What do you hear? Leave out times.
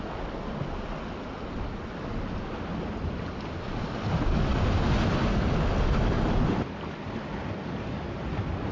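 Ocean swell washing and breaking against shoreline rocks, with wind buffeting the microphone.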